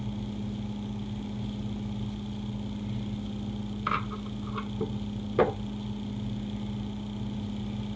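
A few light clicks and taps, about three and a half to five and a half seconds in, as a small screwdriver pries a rubber seat seal and spring out of a faucet valve seat hole. A steady low hum runs underneath.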